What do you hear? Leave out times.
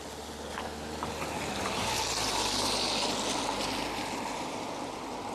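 A car passing close by on a wet road.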